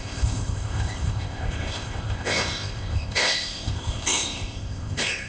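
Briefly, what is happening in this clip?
Freight train of CSX open-top hopper cars rolling past close by: a steady low rumble of wheels on rail.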